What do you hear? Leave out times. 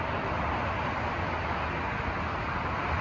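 Steady rushing outdoor noise with no firework bangs.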